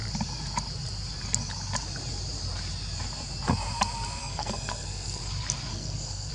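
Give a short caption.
Steady high-pitched drone of insects in forest undergrowth over a low rumble, with a few faint short chirps and small clicks now and then.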